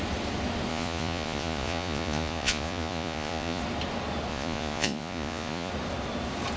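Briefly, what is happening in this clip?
Steady road and engine noise inside a tour coach cruising on a motorway.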